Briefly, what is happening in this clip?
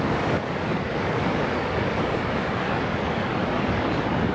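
Rough sea surging against limestone cliffs and through the bufones, coastal blowholes driven by the swell to jet spray with a hoarse rushing roar, heard as one continuous loud noise. Wind buffets the microphone.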